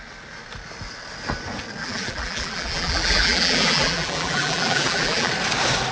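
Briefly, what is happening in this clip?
Whine of an RC crawler's brushed electric motor (Holmes Hobbies Trailmaster 550 27t) and geartrain, rising and falling as the truck drives.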